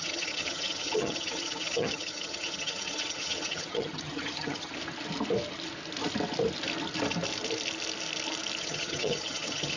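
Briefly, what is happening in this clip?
A few sharp knocks and clatters.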